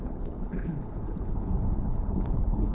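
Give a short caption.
Steady road and engine rumble heard from inside a moving car's cabin.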